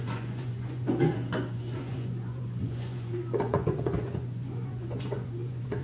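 Scattered light clicks and scuffles of a chinchilla moving about on a tiled floor and knocking against things behind the toilet, busiest about a second in and again around three and a half seconds in, over a steady low hum.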